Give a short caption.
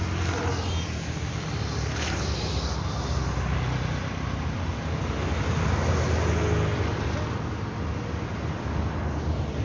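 Road traffic: motorcycles and cars passing one after another, each swelling and fading, over a steady low rumble.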